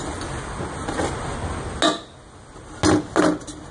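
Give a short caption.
Hammer striking an awl to punch a hole through the side of a steel coffee can. Scattered single blows.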